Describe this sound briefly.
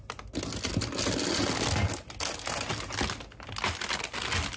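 Clear plastic bags of toy track parts crinkling and rustling as they are handled and pulled from a cardboard box, with many small clicks and knocks.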